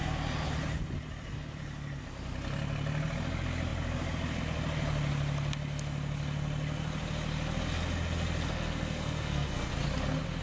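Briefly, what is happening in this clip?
Cummins M11 inline-six turbo diesel of a 1995 Freightliner FLD112 semi truck running steadily.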